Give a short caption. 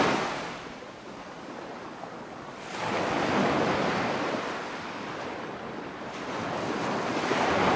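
Ocean surf.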